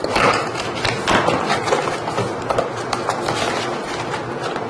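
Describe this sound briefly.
Cardboard retail box being cut open with a knife and handled: scattered clicks, scrapes and rustles.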